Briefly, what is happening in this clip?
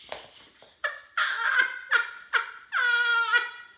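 A woman laughing hard in quick high-pitched bursts.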